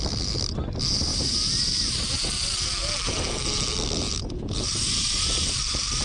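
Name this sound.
fishing reel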